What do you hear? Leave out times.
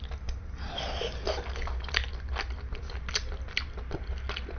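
Close-miked chewing and wet mouth sounds of someone eating boiled shepherd's-purse dumplings in sauce, with many small clicks and smacks. A steady low hum runs underneath.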